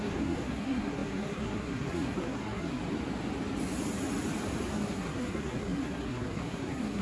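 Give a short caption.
New York City subway train running through the station: a steady rumble of steel wheels on the rails.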